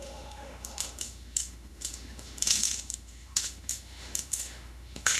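Small plastic surprise-egg capsule being pried open and its contents handled: a string of sharp clicks and rattles, with a louder crinkling rustle about two and a half seconds in.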